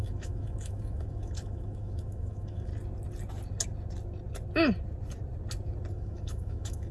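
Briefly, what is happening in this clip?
A person chewing food close to the microphone, many small wet mouth clicks over a steady low hum.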